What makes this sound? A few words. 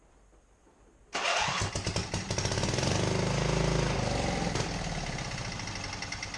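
small engine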